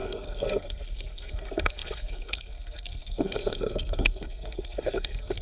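Underwater water noise: a steady low rumble with irregular gurgling, bubbling blips.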